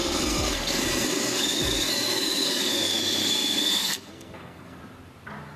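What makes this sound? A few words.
power tool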